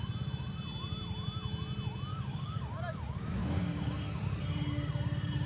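A siren wailing up and down about twice a second over the low, rapid pulsing of motorcycle engines riding past. A little past the middle a horn starts sounding in a few long blasts.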